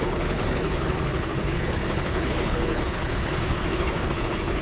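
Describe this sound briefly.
Suzuki FZ50 49cc two-stroke moped engine running under way, with road noise.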